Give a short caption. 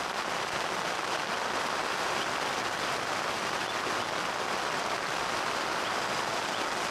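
Heavy rain falling steadily on the tent and tarp.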